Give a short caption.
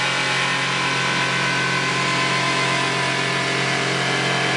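Abrasive belt grinder running against a stainless steel tank's weld seam: a steady, loud grinding hiss over an electric motor's low hum.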